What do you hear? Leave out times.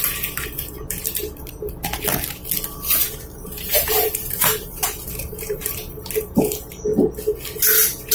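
Paper masking tape crinkling and tearing in irregular short rustles as gloved hands peel strips and press them over a flashlight reflector.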